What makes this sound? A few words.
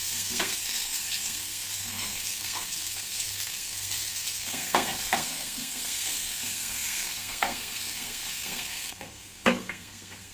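frying pan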